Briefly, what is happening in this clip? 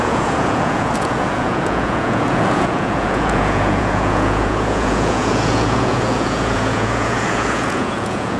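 Steady road traffic noise with an old Kagoshima City Tram 500-series streetcar (car 501) passing below.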